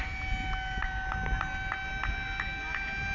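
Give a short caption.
Steady high-pitched whine of RC model airplane motors in flight, holding one even pitch.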